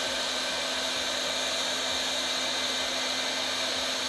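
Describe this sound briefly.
Hot-air plastic welding gun blowing steadily while welding HDPE sheet along a seam: an even rush of hot air with a steady high whine from its blower.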